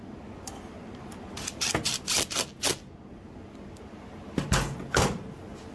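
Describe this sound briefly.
Cordless drill-driver running down the top-cap screws on a Senco FramePro 701XP framing nailer in short bursts, with clattering knocks of the metal nailer being handled.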